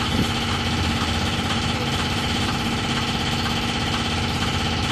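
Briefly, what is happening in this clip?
AMC Eagle's 4.2-litre straight-six idling steadily on a freshly rebuilt Motorcraft 2150 two-barrel carburettor whose idle mixture is being adjusted.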